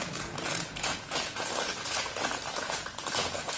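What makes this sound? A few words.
snack bag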